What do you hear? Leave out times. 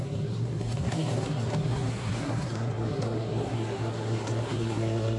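A boat engine running steadily with a low hum, under a haze of water and wind noise.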